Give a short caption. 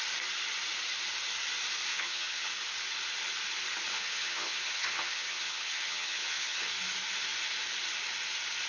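Diced potatoes, tomatoes, onions, green chillies and prawns sizzling in hot oil in a kadai while a spatula stirs them. The hiss holds steady throughout.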